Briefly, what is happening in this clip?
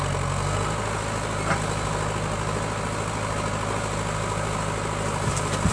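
Backhoe loader's diesel engine running steadily.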